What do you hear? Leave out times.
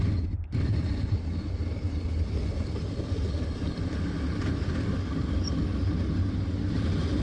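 Cordless DeWalt drill running a hole saw through the soft firebrick wall of a pottery kiln, a steady motor whir with the saw cutting.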